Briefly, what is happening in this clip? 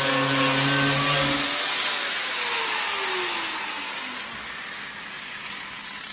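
Angle grinder grinding down welds on a car's steel floor panel.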